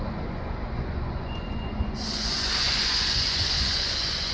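Sudden loud hiss of compressed air venting from a train's brake system, starting about two seconds in and holding steady.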